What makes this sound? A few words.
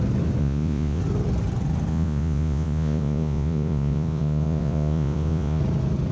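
ATV engine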